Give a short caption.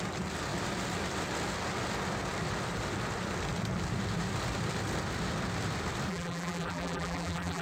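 Heavy rain falling on a car's roof and windshield, heard from inside the moving car as a steady hiss, over a low, steady rumble of the engine and tyres on the wet road.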